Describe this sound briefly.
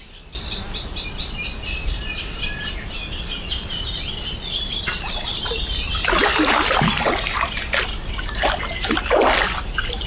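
Small birds chirping.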